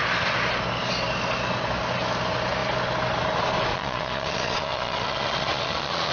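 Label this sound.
diesel truck engine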